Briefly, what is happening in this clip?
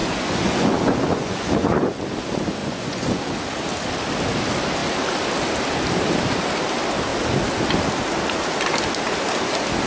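Wind buffeting the microphone: a loud, rushing roar that swells and eases in gusts.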